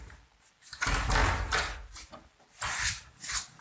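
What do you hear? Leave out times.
Rustling and knocks of a handheld phone being moved about.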